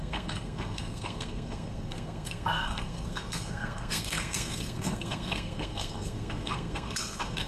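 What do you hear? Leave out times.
Cooked lobster shell being cracked and picked apart by hand on a plate.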